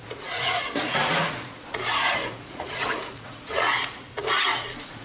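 Plastic spatula scraping across an oiled, textured griddle pan to spread the cooking oil, in a series of short scraping strokes about one to two a second.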